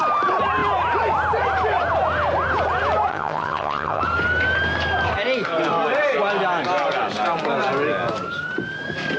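Police siren sounding: a slow wail that rises and falls about every six seconds, joined for a few seconds near the start by a fast yelp of about three to four swoops a second, over raised voices.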